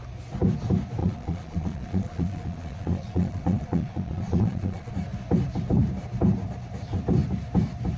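Super fine steel wool scrubbed back and forth over a walnut surface wet with paint stripper, working leftover paint out of the open grain: a rhythmic rubbing of about two strokes a second over a steady low hum. It cuts off near the end.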